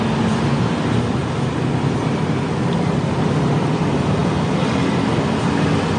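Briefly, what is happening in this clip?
Diesel railcar idling at the platform: a steady low engine hum over a continuous wash of traffic noise.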